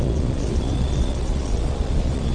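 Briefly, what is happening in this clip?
Evening insects calling, likely crickets.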